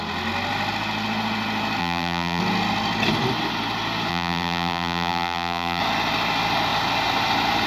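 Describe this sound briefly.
Massey Ferguson tractor diesel engines running as they pull loaded trolleys.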